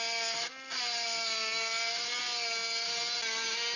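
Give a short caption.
Small handheld rotary tool (a cheap Drill Master, Dremel-style) grinding the lower part of a Yamaha Blaster 200cc engine's case half, clearing metal where the connecting rod was striking the case.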